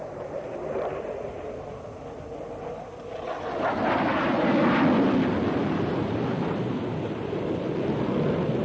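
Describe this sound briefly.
McDonnell Douglas F-15 Eagle's twin Pratt & Whitney turbofan engines in a display flypast.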